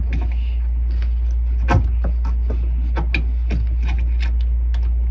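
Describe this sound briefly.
A steady low hum with a scattered handful of short knocks and clicks.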